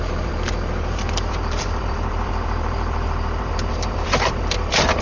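Dodge Ram 2500's turbo-diesel engine idling steadily, heard from inside the cab. Near the end come two short plastic knocks as a dashboard compartment is handled.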